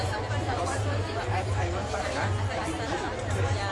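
Several people chatting at once, with indistinct overlapping voices and a low hum underneath.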